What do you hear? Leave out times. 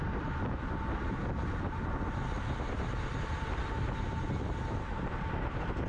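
Wind rushing over a bike-mounted camera's microphone at racing speed, mixed with road and tyre noise, with a thin steady tone underneath.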